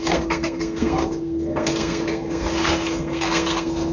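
Soft rustles and light clicks of banknotes and a wallet being handled as cash is counted out, over a steady low hum.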